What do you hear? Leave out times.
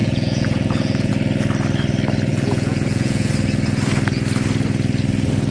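An engine running steadily at one constant speed, a continuous low hum with no change in pitch.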